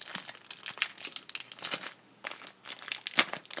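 Wrapper of a football trading-card pack crinkling and tearing as it is worked open by hand: a stubborn packet, in a run of irregular crackles with a short lull a little after two seconds in.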